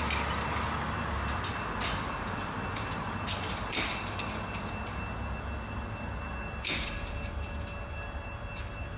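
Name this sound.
road traffic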